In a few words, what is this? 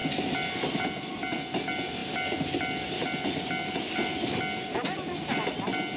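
freight train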